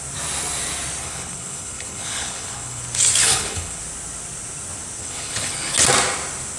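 Pencil and clear plastic ruler on drawing paper: faint scratching of pencil strokes and the ruler being slid and set down, with a short scrape just before the middle and a louder, sharper one near the end.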